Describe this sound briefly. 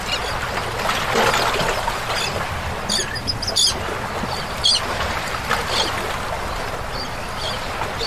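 Shallow river running over stones, with splashes of bare feet wading through the water and birds chirping in short bursts now and then.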